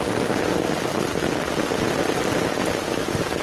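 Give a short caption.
Heavy rain falling onto floodwater and wet ground: a dense, even hiss that holds steady throughout.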